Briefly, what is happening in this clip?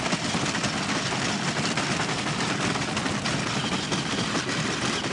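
Battery-powered kids' ride-on motorcycle driving over gravel: its hard plastic wheels grind and rattle steadily on the stones as the drive motor runs.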